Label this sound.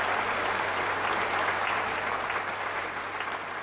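audience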